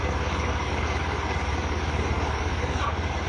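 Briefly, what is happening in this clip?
Band sawmill running and cutting through timber: a loud, steady blade and motor noise that keeps on without a break.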